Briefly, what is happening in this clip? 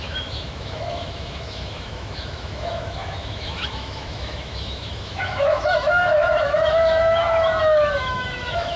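Small birds chirping and calling throughout a rural dawn chorus.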